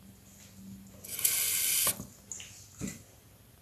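Water running from a tap for just under a second, then two short knocks.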